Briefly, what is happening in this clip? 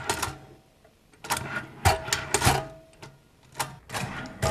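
Letters being stamped into a metal dog tag by hand: three quick clusters of sharp metallic clacks, each with a short ring.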